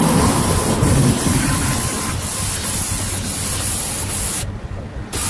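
Steady hiss of a gravity-feed compressed-air spray gun spraying paint onto the body panels. The hiss cuts out suddenly for about half a second near the end, then starts again.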